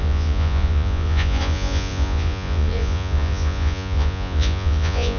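Steady low hum on the meeting's sound feed, with faint voices speaking away from the microphones and a few small clicks.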